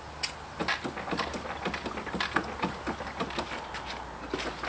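Fine irregular crackling and popping of 15% sodium hypochlorite fizzing on a lichen-covered stone patio slab as it oxidises the organic matter, several small pops a second.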